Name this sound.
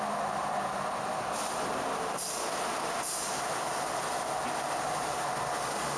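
pressure washer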